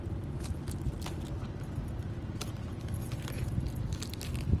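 Crinkling foil and plastic wrapping being pulled and torn off a styrofoam box, with many short sharp crackles and snaps. A steady low rumble runs underneath.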